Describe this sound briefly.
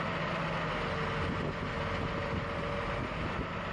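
Case 1085B excavator's Cummins 938 six-cylinder diesel running steadily while the boom and bucket are worked, its note shifting a few times.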